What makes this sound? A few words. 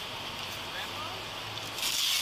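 rustling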